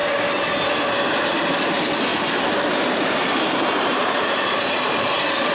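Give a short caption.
Enclosed autorack freight cars rolling past on steel wheels: a steady, loud noise of wheels on rail with a steady high squeal held over it throughout.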